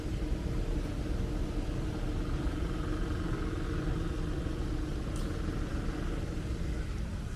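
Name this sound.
machinery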